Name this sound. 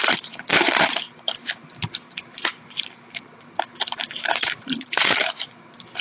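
foil wrapper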